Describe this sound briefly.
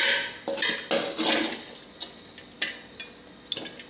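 Spatula scraping and knocking against a metal pan in quick runs of sharp strokes, scraping the last of a stir-fry out of the pan. There are quiet pauses between the runs.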